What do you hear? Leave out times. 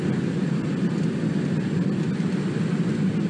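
Jet airliner cabin noise in flight: a steady, low, even drone with no changes.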